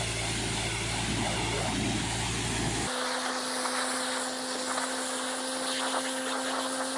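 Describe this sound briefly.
Pressure washer running steadily, a constant pump hum under the hiss of the high-pressure water spray.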